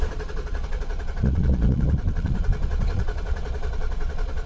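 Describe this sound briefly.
2008 Nissan Quest's 3.5-litre V6 being cranked over on the starter motor, with a fast, even churning rhythm and no sign of catching: a crank-no-start.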